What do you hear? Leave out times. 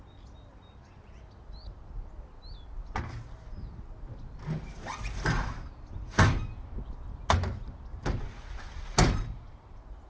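Wooden 2x4 boards being set down and slid onto the flat roof of a box truck.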